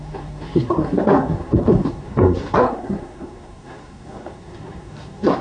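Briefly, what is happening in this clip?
Thumps and bangs against a closed door and wall, in several bursts of quick knocks with short gaps between, as if from people scuffling in the room behind it. A steady low hum runs underneath.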